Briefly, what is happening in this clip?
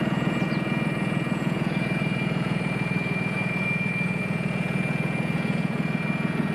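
John Deere 5065E tractor's three-cylinder diesel engine running steadily.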